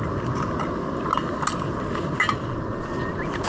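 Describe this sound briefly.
SOTO canister gas stove burning under a pot with a steady hiss.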